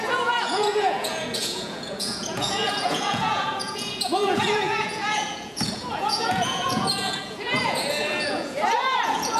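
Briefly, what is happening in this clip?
A basketball bouncing on a hardwood gym floor during live play, with repeated sharp knocks, under voices calling out across the court throughout.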